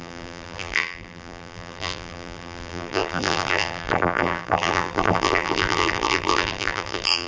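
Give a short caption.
Metal spoon clinking and scraping against a ceramic bowl as egg is beaten into pancake batter, in several bouts of quick clicks with short pauses between them, and an egg being cracked.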